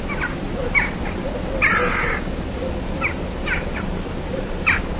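A flock of birds calling as it flies over: faint, scattered short calls, with one harsher, longer call about one and a half seconds in.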